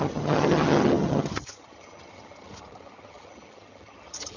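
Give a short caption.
Strong wind buffeting the microphone over waves washing against the river bank. The gusts swell and fade.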